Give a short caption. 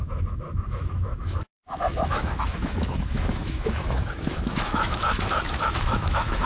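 A vizsla panting steadily as it walks on a leash, with footsteps on a leaf-littered dirt path.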